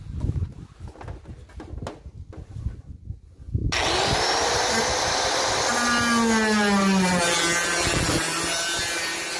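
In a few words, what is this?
circular saw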